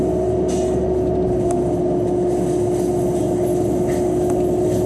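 Cat 311 excavator running with a hydraulic flail mower spinning on its arm, heard from inside the cab. It makes a loud, steady machine drone with a constant whine, and a few brief flares of hiss as the head works the ground.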